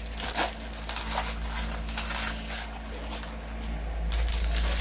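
Plastic packaging of diamond painting kits crinkling and rustling as it is handled, with a few light clicks and taps. The rustling grows louder from about three and a half seconds in, as a wrapped canvas kit is picked up.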